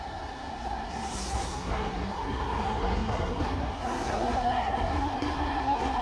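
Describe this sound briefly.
Electric train pulling away.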